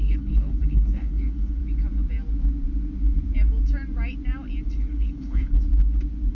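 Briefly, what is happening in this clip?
Steady low rumble of a car being driven, heard from inside the cabin.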